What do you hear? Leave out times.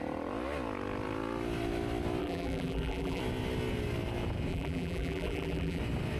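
Honda CRF250L's single-cylinder four-stroke engine running under way, its pitch climbing and easing as the throttle and gears change.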